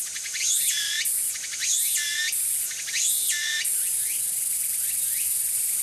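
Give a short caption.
Tsukutsukuboshi cicada (Meimuna opalifera) singing.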